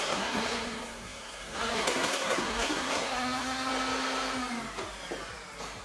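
Motorized foam-ball Nerf blaster running its flywheels and firing rapidly: a dense mechanical whir over a fast run of thumps, about five a second, with the motor whine falling away twice as it spins down.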